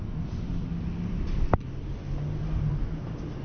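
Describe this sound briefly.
Steady low rumble.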